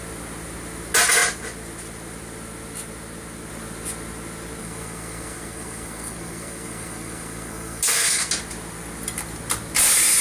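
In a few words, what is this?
power tool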